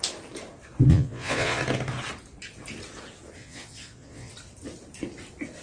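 Eating by hand: fingers squishing and mixing rice with curry on steel plates, with soft chewing and small clicks of fingers against the metal. A brief low sound comes about half a second in.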